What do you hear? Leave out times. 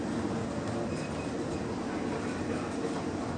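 Tram car running along the rails, heard from inside the passenger compartment.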